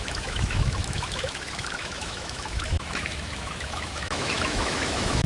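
Skewered catfish roasting over hot charcoal embers, sizzling with many small crackles and pops. Near the end a thin stream of liquid starts pouring into a coconut-shell bowl.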